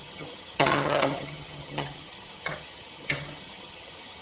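Metal ladle knocking and scraping against a cooking pot as liquid is scooped out. There is a short clatter about a second in, then three lighter single taps.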